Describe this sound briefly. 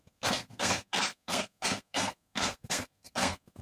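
A cat clawing at an upright panel.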